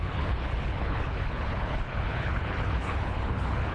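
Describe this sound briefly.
Steady distant roar of a Boeing 737 MAX 8's CFM LEAP-1B turbofans as the airliner rolls out along the runway after touchdown, heavy in low rumble.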